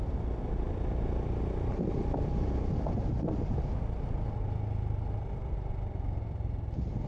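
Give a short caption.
Royal Enfield Scram 411's air-cooled single-cylinder engine running steadily at a cruise, with wind noise on the microphone. A few short louder sounds stand out.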